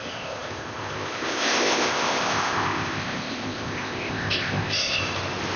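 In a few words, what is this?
ocean waves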